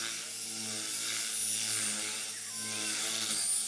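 Rave400 RC 3D helicopter flying aerobatics: a steady rotor whir and hum that holds one pitch and swells and dips as it manoeuvres.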